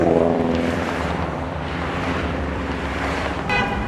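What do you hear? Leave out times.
Road traffic.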